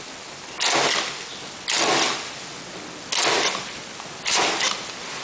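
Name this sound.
spray bottle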